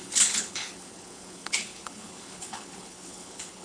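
Rubber mould being worked loose from a cast piece by hand: a short scuffing rustle about half a second in, then a few faint scattered clicks as the rubber is flexed and released.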